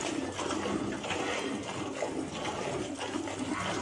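Milk squirting by hand from a Gir cow's teats into a steel pail: short hissing streams about two to three a second.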